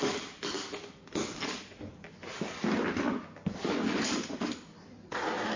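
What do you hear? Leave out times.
Cowboy boot stomping on plastic model toy trains: irregular cracks, crunches and clatter of breaking plastic and scattering pieces.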